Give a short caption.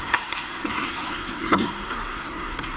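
Ice hockey play: a steady wash of skates scraping the ice and rink noise, broken by sharp stick-and-puck clacks.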